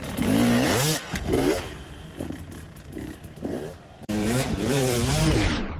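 Dirt bike engine revving in quick bursts, its pitch rising and falling several times as the throttle is blipped. About three and a half seconds in it cuts suddenly to another dirt bike revving hard, its pitch rising.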